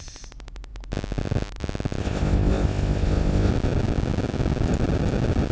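Steady static hiss and mains hum, probably from the recording microphone, becoming louder and denser about one and a half seconds in.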